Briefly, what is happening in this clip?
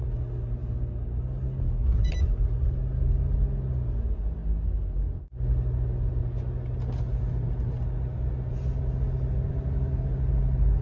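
Car being driven, heard from inside the cabin: a steady low engine and road rumble whose hum shifts in pitch as the speed changes.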